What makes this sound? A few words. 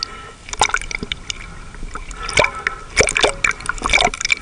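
water splashing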